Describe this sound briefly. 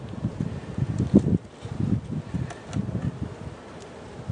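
Honey bees buzzing over an open hive, a steady hum.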